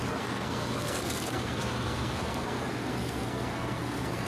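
Steady low hum and noise of an AirTrain JFK car and platform as passengers walk out through the doors, with light knocks near the end.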